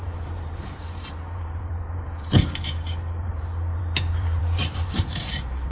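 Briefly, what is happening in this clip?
A wooden spoon scraping and scooping ice cream in a ceramic bowl.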